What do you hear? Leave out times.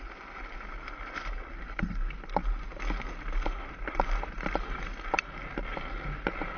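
Wind rushing over an action camera's microphone and wheels rolling fast on asphalt during an engineless downhill run on a drift trike, with frequent short knocks and rattles from the frame over bumps.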